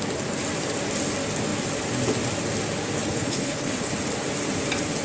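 Poha sizzling as it is stirred and turned in a non-stick kadhai with a plastic spatula, a steady even hiss.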